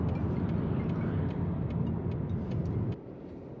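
Car cabin noise: a steady low rumble of engine and road, which drops away sharply about three seconds in.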